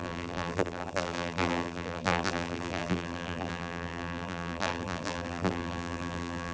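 Steady rumbling room noise with scattered light knocks and clicks as a cardboard milk carton is handled and milk is poured into a stainless-steel bowl on a kitchen scale. A low steady hum joins about halfway through.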